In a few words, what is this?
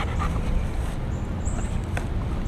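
dog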